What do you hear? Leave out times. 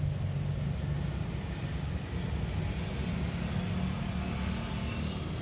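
Road traffic: a steady low engine rumble.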